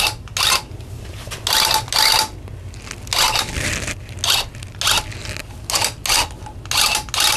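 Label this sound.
tufting gun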